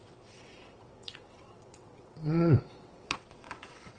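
A man's mouth chewing coconut cream pie: soft eating sounds and a few faint clicks, with a short hummed 'mm' about two and a half seconds in, the loudest sound here.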